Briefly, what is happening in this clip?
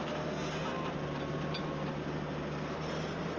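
Indian Railways diesel locomotive working under power as it approaches at low speed, its engine a steady drone that holds one pitch. Clattering knocks from the wheels and track run over it, growing busier in the latter part.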